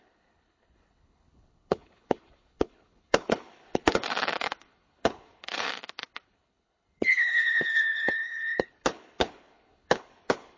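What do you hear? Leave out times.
World Class "Say What???" consumer fireworks cake firing.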